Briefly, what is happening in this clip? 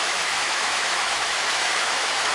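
Heavy rain pouring down in a dense, steady hiss, splashing on a flooded street.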